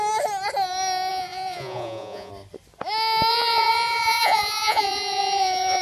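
Toddler girl crying in two long, high-pitched wails: the first trails off and drops in pitch about halfway, and after a quick breath the second is held steady to the end.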